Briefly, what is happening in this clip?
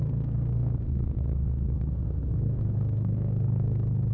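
Yamaha MT-07's parallel-twin engine running with a low, steady note.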